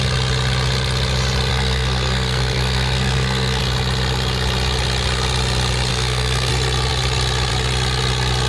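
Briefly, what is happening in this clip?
Vintage Oliver tractor engine running under load as it pulls a weight sled slowly down the track.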